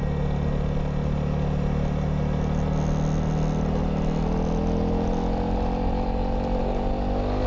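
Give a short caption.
Honda CRF300L's single-cylinder four-stroke engine being ridden.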